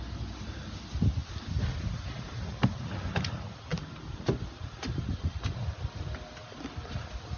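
Footsteps on wooden deck boards, a person walking at a steady pace of a little under two steps a second, each step a sharp knock; the steps fade out about five and a half seconds in.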